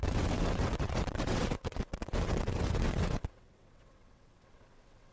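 FPV racing quadcopter's motors and propellers under hard throttle with rushing air, loud and dense with a few brief crackling dropouts, then cutting off abruptly about three and a half seconds in to a much quieter steady hiss.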